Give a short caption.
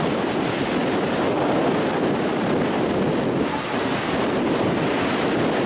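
Surf breaking and washing over a shallow reef shore in strong wind.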